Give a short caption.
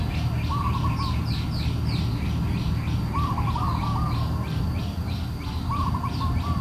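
Birds calling outdoors.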